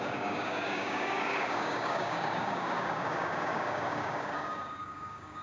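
Caterpillar 992K wheel loader's V12 diesel engine working under load, loud with a dense rushing noise over a steady low engine note. About four and a half seconds in it eases off and a steady high whine comes in.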